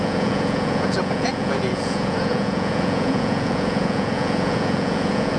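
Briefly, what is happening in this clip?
Camper van's engine and road noise heard from inside the cab while driving, a steady drone.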